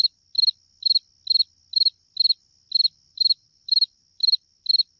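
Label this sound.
cricket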